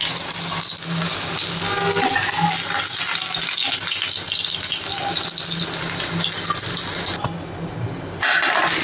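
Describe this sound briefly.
Water running in a kitchen sink, with knocks and clinks of dishes and utensils.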